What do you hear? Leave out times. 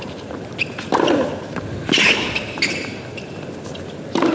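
Tennis rally.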